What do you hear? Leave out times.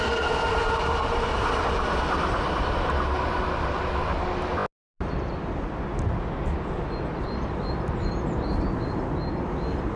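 Red DB S-Bahn electric multiple unit running alongside the platform, its traction motors giving a whine of several tones that slowly rise in pitch as it gathers speed, over the rolling noise of the wheels.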